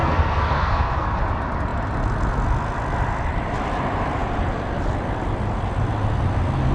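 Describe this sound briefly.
Road traffic from a busy road and wind rushing over the microphone of a moving bicycle. The noise is steady.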